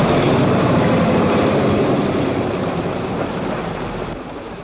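Kenworth cabover semi-truck running at speed on an old film soundtrack: a loud, steady rush of engine and road noise that gradually fades over the last few seconds.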